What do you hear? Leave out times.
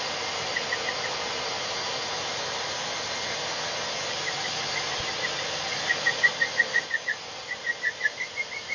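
Mesh sanding sheet (Mirka Abranet) on a hand sanding block squeaking over car primer.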